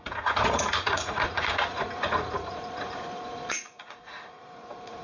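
Quick small clicks and rattles of plastic parts and wires being handled as the copper induction coil of an induction cooktop is worked loose, with a sharp click just after the start and another about three and a half seconds in.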